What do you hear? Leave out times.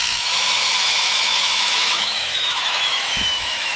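Corded circular saw rip-cutting lengthwise along a rough chainsaw-milled board.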